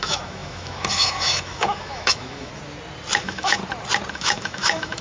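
Cleaver scraping the skin off ginger root on a wooden chopping board, then slicing the ginger: the blade striking the board in a regular run of sharp knocks, about three a second, through the second half.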